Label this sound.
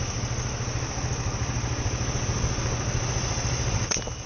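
goose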